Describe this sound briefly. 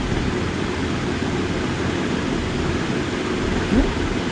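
Handheld hair dryer blowing steadily, a loud even rushing of air aimed at the hair.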